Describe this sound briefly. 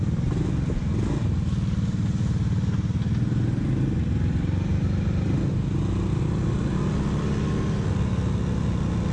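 ATV engine running while riding, its pitch rising and falling with the throttle, over a steady rushing noise.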